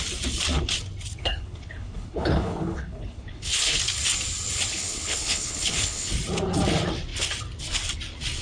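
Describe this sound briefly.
Hands patting and rubbing a starch-dusted round of tofu cheese on a paper sheet: soft, irregular pats and light rubbing, with a few small clicks.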